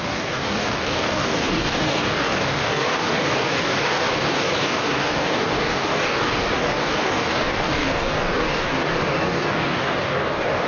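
SpaceX Super Heavy booster's 33 Raptor engines firing in a static fire test, heard from a distance as a steady, deep rushing rumble. It cuts off abruptly near the end.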